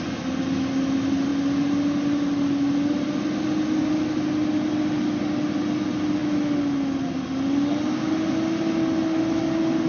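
Pickup truck's engine held at high revs with a steady whine that dips briefly past the middle and climbs again, the truck straining to pull out of deep mud.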